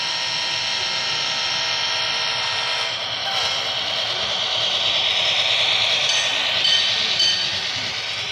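HO scale model freight train passing close by. The GP38-2 model locomotive's electric motor gives a steady whine, and then the wheels of the hopper cars roll over the track. Two sharp metallic clicks come near the end.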